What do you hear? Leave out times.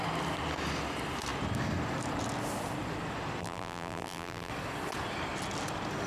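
Steady traffic noise.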